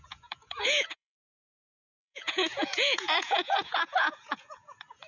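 Women's voices talking and laughing excitedly, broken by about a second of dead silence about half a second in.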